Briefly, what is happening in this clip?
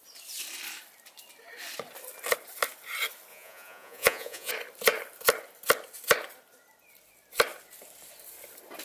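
A loud bout of kitchen clattering and knocking. Later comes a kitchen knife chopping vegetables on a wooden cutting board.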